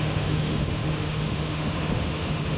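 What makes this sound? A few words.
boat engine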